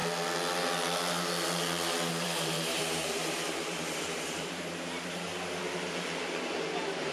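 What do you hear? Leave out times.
Several speedway bikes' 500 cc single-cylinder methanol engines running at racing speed as the pack laps the track, a steady loud drone whose pitch bends gently up and down through the laps.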